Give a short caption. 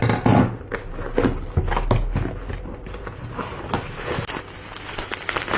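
Crinkling and rustling of something being handled, with scattered small clicks and knocks.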